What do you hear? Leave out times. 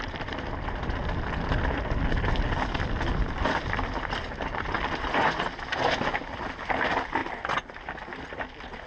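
Mountain bike rattling over a rocky, loose-stone trail on a descent, with irregular knocks of the wheels and frame on rocks and tyres crunching over gravel.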